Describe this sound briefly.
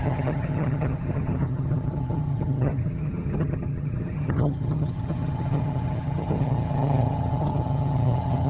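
Yamaha 150 outboard motor running steadily at cruising speed while towing a tube, its engine tone constant, over the rush of water from the wake and wind buffeting the microphone.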